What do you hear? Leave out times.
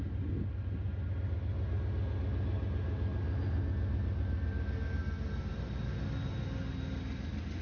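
Amtrak Empire Builder passenger train passing at speed. A diesel locomotive's steady low engine drone comes first.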